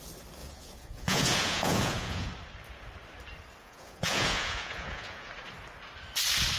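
Rifle shots from a precision rifle fitted with a muzzle brake, fired on a stage. The sharp reports come as a pair about a second in, a single one about four seconds in, and another pair near the end.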